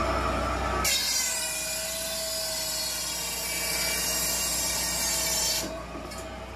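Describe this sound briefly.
Firewood processor running steadily.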